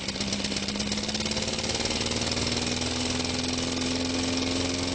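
Walk-behind lawn mower engine running on gasoline vapor drawn from a bubbler through a tube in place of its carburetor, just after being pull-started, its speed rising slowly and steadily.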